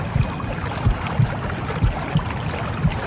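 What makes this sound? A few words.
water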